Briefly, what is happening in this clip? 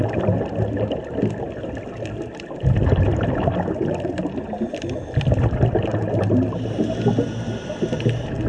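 Scuba diver breathing through a regulator, heard underwater.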